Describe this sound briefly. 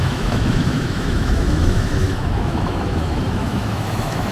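City street traffic: a steady wash of passing vehicles.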